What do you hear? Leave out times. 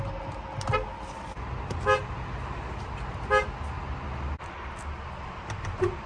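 Car horns of several different cars, including a Honda, a Scion and a Toyota, honked one after another.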